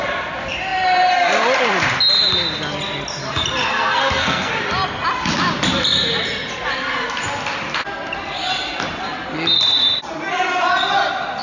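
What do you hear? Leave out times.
Basketball bouncing on a hardwood gym floor during a game, with players and spectators shouting and calling out in a large echoing gym. A couple of short high squeaks cut through.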